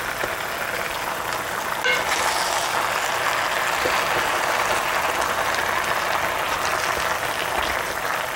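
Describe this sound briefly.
Zucchini and other vegetables sizzling faintly in an electric skillet while a wooden spoon stirs them.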